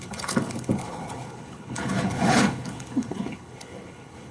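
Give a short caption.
Handling noise from computer hardware being fitted: scattered clicks and knocks with some rustling.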